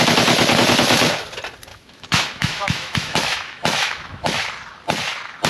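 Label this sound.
machine gun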